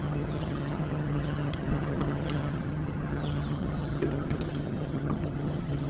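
Wind on the microphone and water lapping against a small boat, over a steady low hum, with a few faint ticks.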